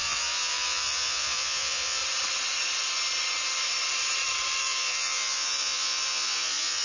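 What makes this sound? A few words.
pole saw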